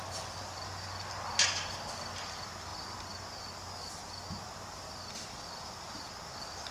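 Steady low hum and hiss of background noise, with one sharp click about one and a half seconds in.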